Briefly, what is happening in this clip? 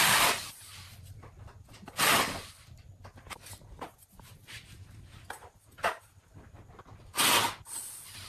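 A wooden stick scraping thick glue across the faces of wooden blocks: about nine short scraping strokes at irregular intervals, with quieter handling of the blocks in between.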